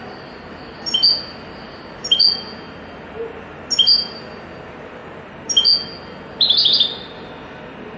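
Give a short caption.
European goldfinch singing.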